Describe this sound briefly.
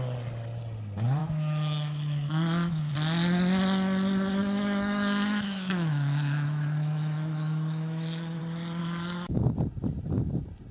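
Rally car engine at hard throttle on a gravel stage.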